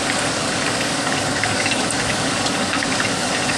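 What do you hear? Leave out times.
Battered chicken strips deep-frying in plenty of oil over high heat: a steady sizzling and bubbling, with small scattered crackles.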